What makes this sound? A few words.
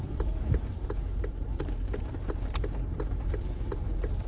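turn signal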